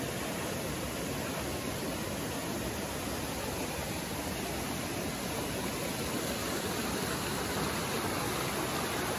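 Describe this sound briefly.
Steady rushing of a waterfall and a shallow river flowing over rocks.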